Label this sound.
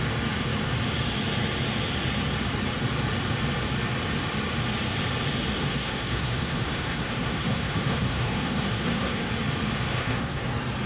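hot air station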